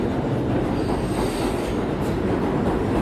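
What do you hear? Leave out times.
R142 subway train pulling out of an underground station.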